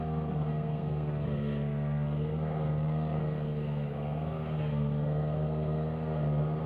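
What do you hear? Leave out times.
Tiger two-stroke backpack brush cutter running at working throttle while its blade cuts grass, the engine note wavering up and down as the load changes.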